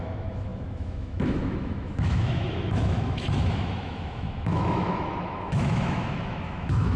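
Volleyball being hit by hands and rebounding off the hard walls and floor of an enclosed court in a wallyball rally: about eight sharp smacks, roughly one a second, each followed by a long echo.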